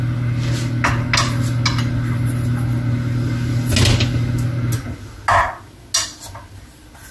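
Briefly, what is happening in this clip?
A metal utensil clicking and scraping against a metal muffin tin as baked cupcakes are prised out.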